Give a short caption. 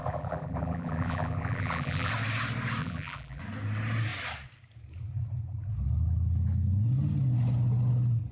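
A 1983 Dodge D150 pickup's engine, running on open headers with no exhaust, revs hard and holds high revs as the truck drifts through snow, with a hiss of spinning tyres.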